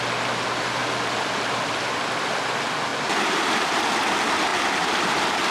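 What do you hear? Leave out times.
Shallow, fast-flowing creek rushing and splashing over rocks in small rapids: a steady watery rush.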